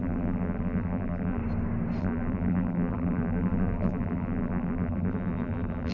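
Steady hum of a running kitchen appliance motor with a constant low drone, and a few faint clicks of a wooden spatula against the pan.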